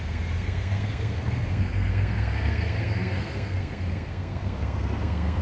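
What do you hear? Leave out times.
Road traffic passing.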